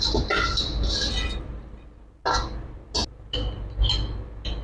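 Crisp fried noodle strips being tipped and scraped out of a metal pan into a ceramic dish: a burst of crackly scraping and rattling, followed by several separate sharp clicks and clinks.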